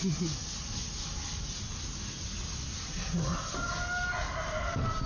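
Rooster crowing: a few short low notes early, then one long drawn-out call near the end.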